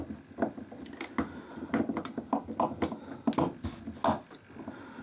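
Screwdriver working a small Phillips screw out of the metal side cover of a Shakespeare 2700 spinning reel: light, irregular clicks and ticks, a few a second, with two sharper clicks past the middle.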